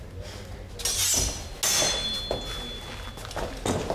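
Steel longsword training blades clashing: a sharp metallic strike just before two seconds in that rings on briefly, and another short knock near the end.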